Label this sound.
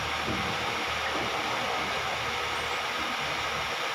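hiss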